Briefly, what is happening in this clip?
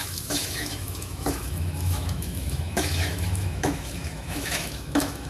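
Wooden spatula stirring cauliflower and peas through a wet masala in a non-stick frying pan.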